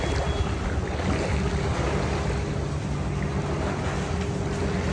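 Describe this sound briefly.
Floodwater swishing and sloshing steadily around the legs of someone wading through it, over a faint steady low hum.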